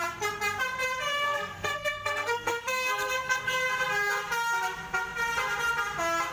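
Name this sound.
bus horn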